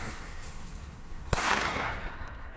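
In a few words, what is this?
firecracker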